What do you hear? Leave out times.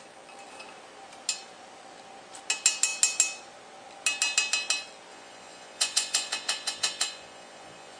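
Indian ringneck parakeet rapidly tapping its beak against a stainless steel jug.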